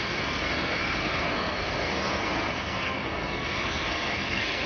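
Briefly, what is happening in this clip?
Canadian Pacific diesel-electric locomotives pulling a loaded grain train up a mountain grade, a steady, loud engine thrumming under load.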